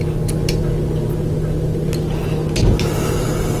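A few faint, sharp clicks from a small folding knife and a bit driver being handled as the knife's screws are set, with one louder click about three quarters of the way through, over a faint steady hum.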